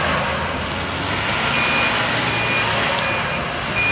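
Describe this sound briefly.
An off-road 4x4 engine running steadily while it works in snow.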